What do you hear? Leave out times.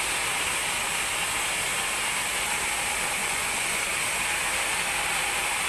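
Band sawmill blade ripping a large mahogany log into boards: a steady, even noise of the saw running through the wood without letup.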